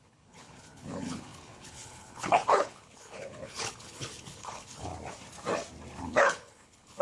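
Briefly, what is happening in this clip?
A pack of puppies play-fighting, barking in short bursts again and again.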